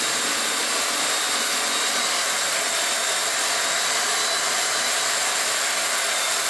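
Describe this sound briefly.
Handheld belt sander, clamped upside down as a stationary sander, running steadily while the edge of a birch plywood longboard deck is pressed against the belt to sand it to shape. A thin high whine rides over an even whirring rasp.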